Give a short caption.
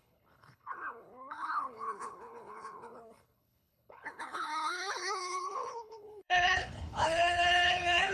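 A French bulldog grumbling and moaning in pitched, wavering gremlin-like vocalizations with breaks between them.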